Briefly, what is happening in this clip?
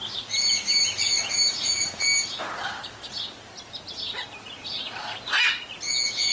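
Birds in a parrot aviary calling.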